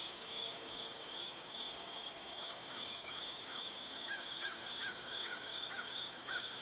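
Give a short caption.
Chorus of crickets and other insects.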